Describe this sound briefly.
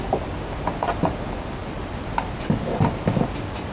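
Hands working the sheet-metal chassis of a Behringer Ultragain MIC2200 rack preamp during disassembly: scattered clicks and knocks of metal and screws, with scraping and rustling between them.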